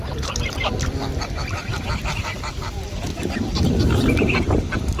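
Ducks and geese calling, many short quacks and honks over a steady low rumble.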